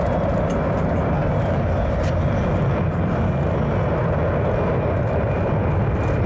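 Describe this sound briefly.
A C-17 Globemaster III's four turbofan engines run loud and steady as it flies its display overhead. A high whine sits over the jet roar.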